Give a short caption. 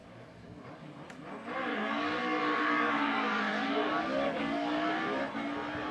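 Hill-climb race car engine revving hard as the car climbs the course, its note rising and falling.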